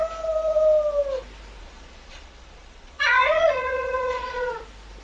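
A cat giving two long drawn-out warning yowls, each dropping in pitch at its end, with a pause of nearly two seconds between them: one cat telling another to keep away in a face-off.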